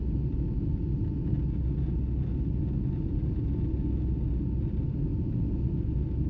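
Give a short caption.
Inside the cabin of a Boeing 757-200 climbing after take-off: the twin jet engines make a steady, loud low rumble with a faint steady whine above it.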